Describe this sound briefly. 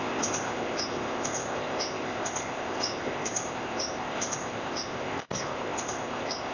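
Forest ambience: a steady hiss.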